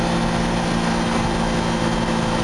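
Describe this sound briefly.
Daihatsu Midget II's 660 cc three-cylinder engine pulling under load at highway speed through a one-off sport exhaust with its inner silencer removed, a loud, steady drone whose pitch creeps up slowly as the truck accelerates toward 100 km/h. Heard from inside the small cab, with road noise underneath.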